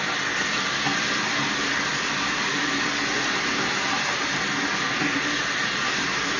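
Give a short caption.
Water running steadily from a bathroom sink tap, an even hiss that does not change.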